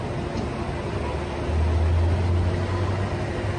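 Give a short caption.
Steady road-traffic noise from a busy expressway below.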